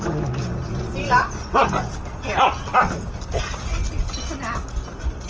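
A husky-type dog vocalising: a drawn-out call falling in pitch, then four short, sharp calls over about two seconds, the loudest about two and a half seconds in.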